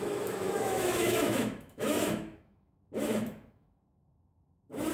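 12-volt electric winch motor running in four bursts, the first the longest, winding in its aircraft cable to raise a wooden hitch-mounted snow plow.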